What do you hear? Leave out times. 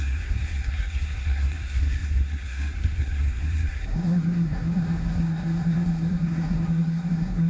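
Cyclone no-till manure injector working through corn stalk residue: a steady mechanical hum with a fast crackle of stalks and soil thrown by the coulter blade.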